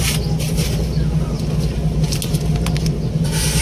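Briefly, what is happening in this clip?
Scattered clicks and short rustling sounds of hands handling things, over a steady low hum.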